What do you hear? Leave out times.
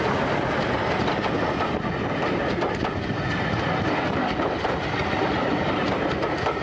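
Steam-hauled passenger train approaching and passing close by, the coach wheels clattering over the rail joints.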